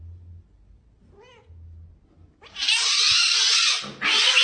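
Domestic cat hissing, defensive at a hand touching its chin and mouth: a faint short meow, then two loud hisses about three seconds in, the second mixed with a yowl.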